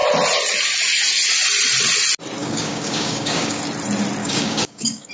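A spatula stirring grated coconut and melted jaggery in a nonstick frying pan. The sticky, wet mixture bubbles and scrapes as it cooks down toward the sticky stage. The sound drops abruptly about two seconds in, and a few light clicks of the spatula come near the end.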